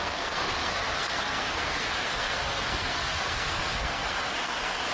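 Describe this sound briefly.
Steady rushing wash of sea surf breaking along a sandy beach.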